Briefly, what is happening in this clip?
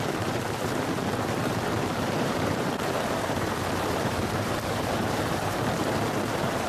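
Heavy rain pouring down on pavement and streets: a steady, dense hiss.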